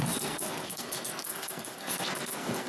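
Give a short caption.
Siberian husky puppies play-fighting.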